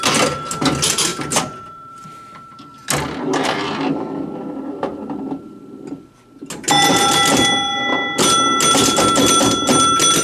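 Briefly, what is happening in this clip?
Gottlieb 1969 Airport electromechanical pinball machine clattering with rapid relay and coil clicks and ringing chimes.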